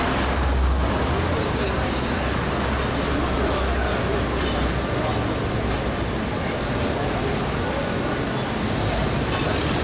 Rua Antônio Carlos - 4-000, R. da Consolação, 0130 - República, São Paulo, Brasil - Antônio Carlos - São Paulo - Brazil
At lunch time, next to Paulista, people walk around and eat. Cars and motorcycles pass by.
Recorded with Tascam DR-40 recorder and Shotgun Rode NTG 2 microphone.